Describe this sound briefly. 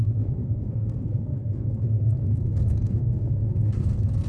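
Suzuki Karimun Wagon R on the move: a steady low rumble of engine and road noise, with four brief hissing surges along the way.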